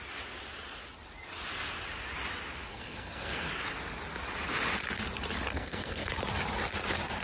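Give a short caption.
Woodland ambience: an even outdoor hiss with a couple of faint bird chirps.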